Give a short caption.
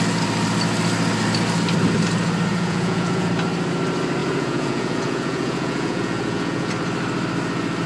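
Massey Ferguson 5440 tractor's diesel engine running steadily while ploughing.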